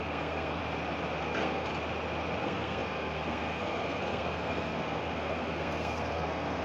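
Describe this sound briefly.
Steady noise of industrial plant machinery running, with a low hum under it and a faint high whine.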